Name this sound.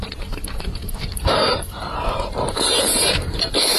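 noodle slurping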